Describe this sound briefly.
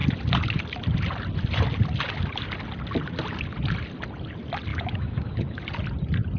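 Wooden paddle strokes splashing in seawater as a small outrigger canoe is paddled, with water lapping at the hull and wind buffeting the microphone.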